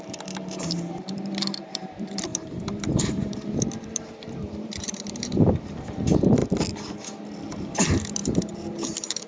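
Metal tools and parts clinking, clanking and scraping in irregular knocks: hand work with wrenches and bolts on the engine's fan and cooling parts.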